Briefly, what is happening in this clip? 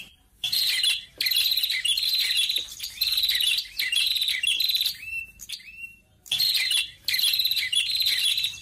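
Prenjak songbirds calling loudly and excitedly.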